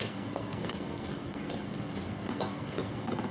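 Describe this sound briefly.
Scattered clinks and taps of cookware being handled: a spoon, a glass lid, a black clay pot and metal pans knocking against each other on a table, over a steady low hum.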